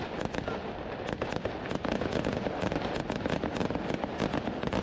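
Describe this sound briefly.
Aerial fireworks display: a rapid, irregular series of shell bursts, bangs and pops throughout, with three stretches of steady hiss between them.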